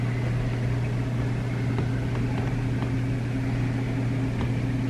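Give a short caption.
Steady low hum of a reef aquarium's water pumps and powerheads, with a faint even hiss over it.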